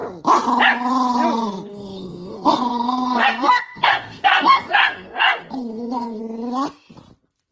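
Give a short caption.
Toy poodle growling and snarling in long, wavering bouts broken by sharp barks, angry at having a sock pulled onto its paw.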